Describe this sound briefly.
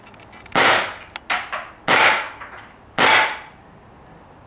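Umarex Heckler & Koch USP CO2 blowback airsoft pistol firing 6 mm BBs.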